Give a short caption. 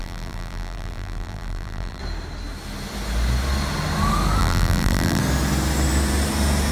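South West Trains Siemens Desiro electric multiple unit accelerating away from the platform.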